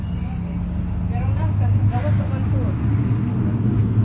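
A motor vehicle's engine running nearby, a low steady hum that grows louder about one and a half seconds in, with indistinct voices in the background.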